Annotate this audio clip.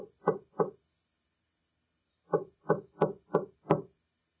Knock wood 10 times
Knocking on the wood surface 10 times
knocking, wood, knock